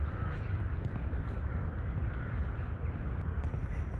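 Steady outdoor background noise: a low rumble with a faint hiss and a few light clicks.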